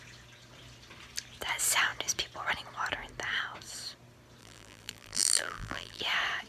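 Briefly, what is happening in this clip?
A girl whispering close to the microphone, in short breathy phrases with pauses between them.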